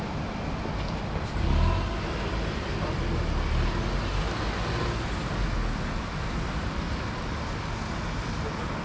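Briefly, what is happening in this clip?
City street traffic noise: a steady hum of engines and tyres.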